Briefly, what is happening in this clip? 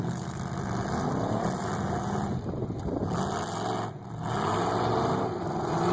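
Several demolition derby cars' engines revving hard and easing off again and again as the cars accelerate, back up and ram each other on a dirt track.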